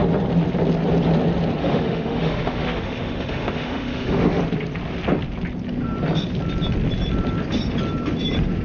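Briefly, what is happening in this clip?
Volvo EC300EL hybrid excavator working in a rock pile: its diesel engine runs under load, its pitch rising and falling as the boom and bucket move, with rocks clattering and scraping against the bucket.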